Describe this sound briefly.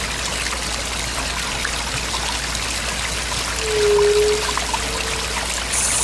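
Steady trickling and running water of a stream. A few short low hoots sound over it.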